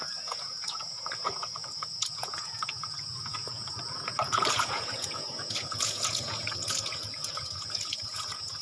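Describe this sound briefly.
Water splashing and trickling as someone bathes, pouring water from a plastic container over the body. Several louder splashes come and go.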